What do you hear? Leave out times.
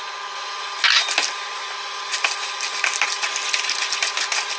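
Hands kneading and mixing seasoned sausage meat for ham sausage in a plastic bowl: a run of soft, irregular smacks and clicks.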